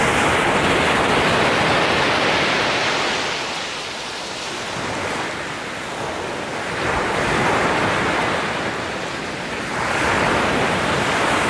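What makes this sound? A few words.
insect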